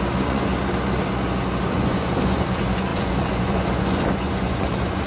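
John Deere 6420L tractor's diesel engine running at a steady speed while the tractor drives across a field.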